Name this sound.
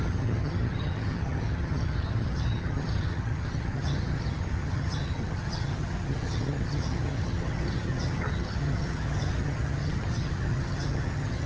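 wind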